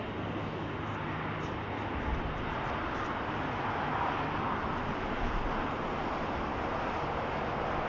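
Steady roar of jet engines from airliners taxiing on the airfield, mixed with road traffic noise, swelling slightly toward the end.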